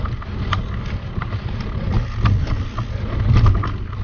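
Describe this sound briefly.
Wind rushing over the microphone of a camera riding on a mountain bike in motion, with clicks and rattles from the bike over rough ground.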